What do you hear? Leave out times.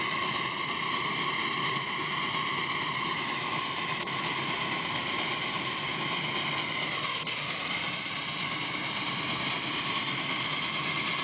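Live-steam scale Climax geared locomotive running under load, a loud steady hiss and rush of steam with faint whistling tones that waver in pitch now and then.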